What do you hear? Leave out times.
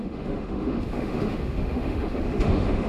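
Riding noise of a 2021 Giant Trance X 29 3 full-suspension mountain bike on a dirt trail: a steady rush of wind on the microphone over the rumble of tyres on dirt, with a few sharp knocks from bumps.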